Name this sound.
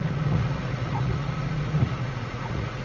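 car engine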